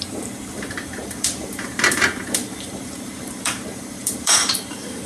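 Scattered light clicks and taps of a plastic spoon against the filling bowl and a steel plate as filling is scooped and spread on bread, the sharpest tap near the end, over a low steady hum.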